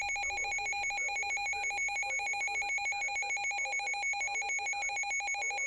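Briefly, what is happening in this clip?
NOAA weather radio alarm sounding for a tornado warning: a loud, steady, rapidly pulsing high tone.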